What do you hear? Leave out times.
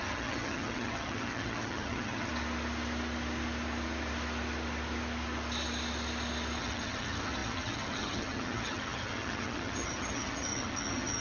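Engine of a delivery truck powering its boom, running steadily as a loud, even drone with a low hum. A few brief higher hissing bursts come over it.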